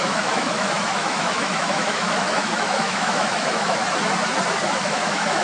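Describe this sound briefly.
Himalayan mountain stream rushing and splashing over boulders, a steady full water rush.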